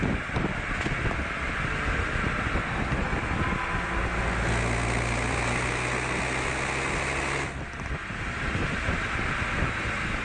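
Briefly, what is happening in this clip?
Renault Mégane RS 250 Cup's turbocharged 2.0-litre four-cylinder engine driven hard on track.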